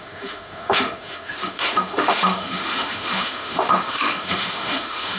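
A metal ladle stirring and scraping thick carrot halwa in a metal pot, with several sharp clinks of the ladle against the pot. The halwa is cooking down on a high flame after its sugar has melted.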